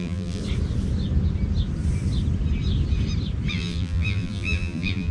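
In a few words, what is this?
bird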